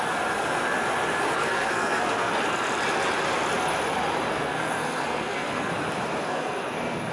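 Steady, loud city traffic noise, swelling slightly a couple of seconds in.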